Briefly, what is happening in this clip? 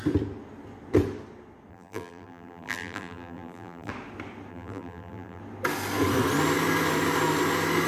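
Knocks and clatter of a blender jug being handled and set on its base.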